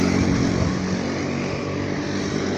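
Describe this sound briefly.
A motor vehicle drives past on the road.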